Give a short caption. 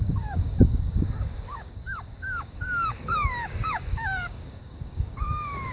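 Puppies whimpering: a run of short, high whines, many of them falling in pitch.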